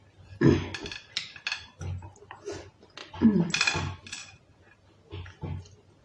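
Wooden chopsticks clicking and scraping against a ceramic plate while picking up fried rice, in two clusters of sharp clinks about a second in and around four seconds, with a few lighter taps near the end.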